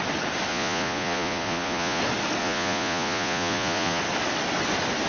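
Fast, turbulent glacial meltwater stream rushing over rocks, a loud steady sound of running water.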